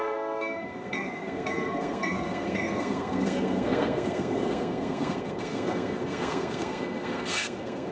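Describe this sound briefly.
Freight train passing.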